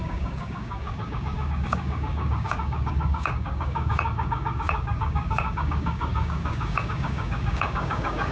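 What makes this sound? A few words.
knife chopping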